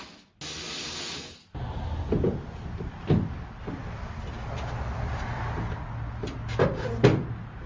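A cordless drill runs in two bursts of about a second each, backing out the T30 Torx bolts that hold the tail light in. Then come plastic knocks, creaks and rubbing as the 2007–2013 Toyota Tundra's tail light housing is worked loose from its clips, with several sharp knocks near the end.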